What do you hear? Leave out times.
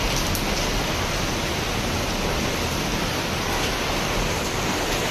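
Heavy rain pouring down steadily, an even hiss of rain falling on rooftops and balconies.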